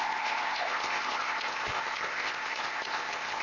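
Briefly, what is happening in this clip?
Theatre audience applauding, a dense patter of many hands that slowly eases.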